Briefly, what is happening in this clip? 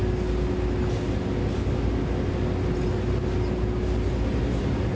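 A sportfishing boat underway: its engine running beneath a loud rush of wind and water.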